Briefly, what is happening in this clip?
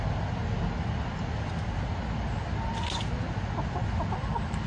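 Hens clucking.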